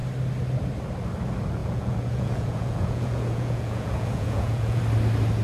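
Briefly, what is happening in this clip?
Ocean surf breaking and washing up on a sandy beach, with wind on the microphone.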